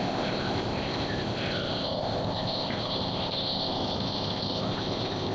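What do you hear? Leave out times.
Lakeside outdoor ambience: a high, fast-pulsing buzzing chorus that swells and fades, with a few short chirps over a soft background hiss.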